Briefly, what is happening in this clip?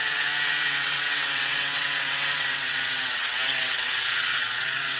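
Small handheld electric rotary tool running steadily while drilling a pin-sized hole in the metal top of a vintage Orlik 153 petrol lighter.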